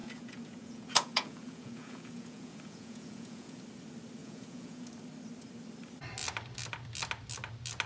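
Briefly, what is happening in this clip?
Socket ratchet clicking as a bolt holding an old mechanical fuel pump is backed out.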